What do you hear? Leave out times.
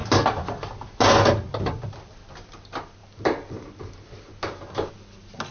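Plastic front panel of a Hoover tumble dryer being fitted back onto the cabinet and pressed into place around the door opening: irregular knocks, clicks and rattles of plastic on plastic.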